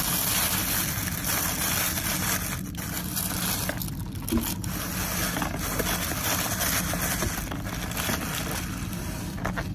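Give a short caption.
Thin plastic takeaway carrier bag rustling and crinkling as food is unpacked from it.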